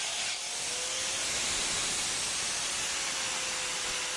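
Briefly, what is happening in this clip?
Electric angle grinder with an abrasive disc running against the steel muffler of a motorcycle exhaust pipe: a steady, loud hissing grind over the motor's whine, which wavers a little in pitch as the disc works the metal.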